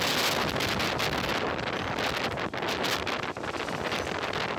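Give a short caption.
Strong cyclone wind buffeting the microphone in loud gusts that surge and ease.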